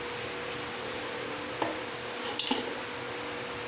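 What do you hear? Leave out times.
Hands handling a split bitter gourd over a bowl of cut pieces.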